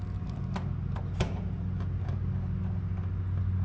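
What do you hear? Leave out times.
Outdoor air-conditioning unit running with a steady low hum, with scattered sharp clicks and taps from hands and tools handling the wiring in its electrical panel.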